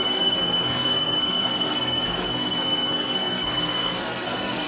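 Haas ST-20 CNC lathe running, its spindle turning steadily with a steady high whine while the turret tool machines a small spacer from round bar.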